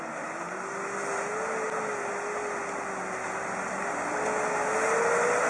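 A four-wheeled armored car's engine running as it wades through a shallow stream, with water churning and splashing around the hull. The engine note climbs slowly and it grows louder as the vehicle comes closer.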